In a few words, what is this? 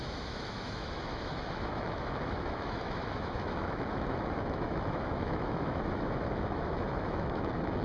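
wind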